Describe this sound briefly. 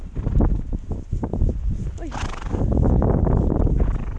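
Wind buffeting the microphone with a heavy rumble, over crunching footsteps in snow.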